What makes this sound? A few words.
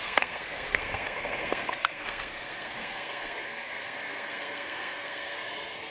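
motorcycle engine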